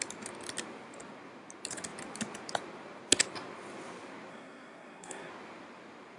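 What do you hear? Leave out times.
Typing on a computer keyboard: a run of keystrokes, a brief pause.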